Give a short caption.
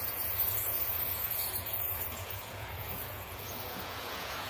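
Märklin H0 Flying Scotsman model locomotive running with its sound decoder switched off: only the whirr of its motor and the rolling of its wheels and coaches on the track.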